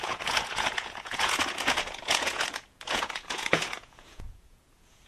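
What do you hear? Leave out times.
Plastic freezer bag crinkling and rustling as hands knead brass scale parts in tomato ketchup to lift the tarnish, in several long stretches with short pauses.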